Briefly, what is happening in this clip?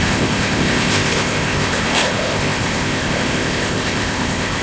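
Freight cars of a CSX mixed freight train rolling past, making a loud, steady rumble of steel wheels on the rails.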